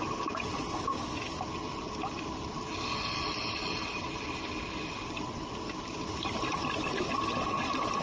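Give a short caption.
Scuba diver's exhaled bubbles heard underwater.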